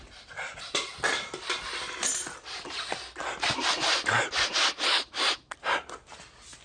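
A man panting and huffing close to the microphone, imitating a wild animal, in a run of quick noisy breaths.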